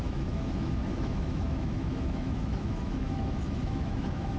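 Airliner cabin noise on final approach: a steady, loud low rumble of jet engines and airflow, with a faint steady whine coming in about three seconds in.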